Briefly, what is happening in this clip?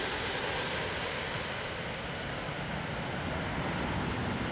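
Jet airliner engines at takeoff power on the runway.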